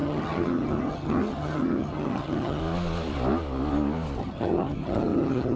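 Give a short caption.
Honda dirt bike engine running hard up a steep trail, revs rising and falling continuously as the throttle works.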